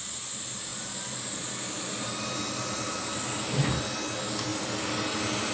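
Hot air rework station blowing, a steady even hiss of airflow that gets slightly louder in the second half as the nozzle is brought over the board to desolder a shorted capacitor. A light thump about three and a half seconds in.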